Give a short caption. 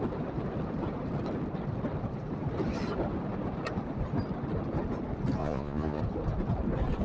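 Steady road and engine noise from a vehicle driving along a town street, with other traffic passing now and then.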